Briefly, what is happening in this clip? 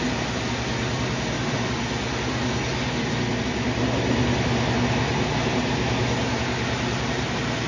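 Large band sawmill running steadily: a constant, dense machine noise with an even hum underneath and no breaks.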